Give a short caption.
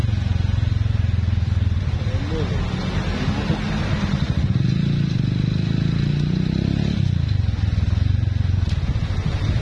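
Motorcycle engine running as the bike rides along, its pitch rising and falling several times with throttle and gear changes.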